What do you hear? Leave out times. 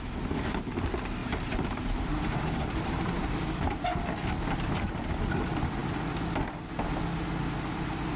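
Diesel engine of a Crane Carrier rear-loader garbage truck running steadily, with scattered knocks and bangs as plastic carts are tipped into the Heil rear-loader hopper.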